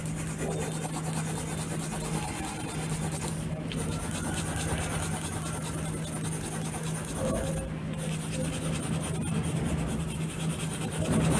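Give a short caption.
A pen tip scratching over paper, drawing and shading, faint and continuous, over a steady low hum.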